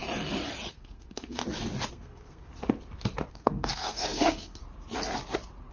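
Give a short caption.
Cardboard tear strip being ripped along the edge of a smartphone's retail box with its pull tab, in several rips.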